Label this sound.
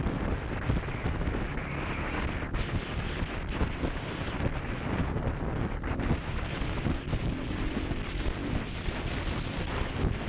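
dirt bike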